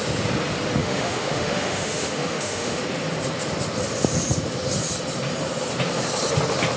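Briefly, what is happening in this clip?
Container freight train wagons rolling past close by: a steady rumble of wheels on rail, with a faint steady whine over it.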